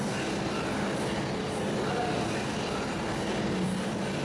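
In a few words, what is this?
fan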